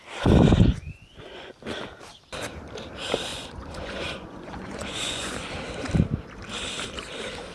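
A fishing magnet's rope being hauled in hand over hand out of canal water, heard as faint, soft swishes every second or so.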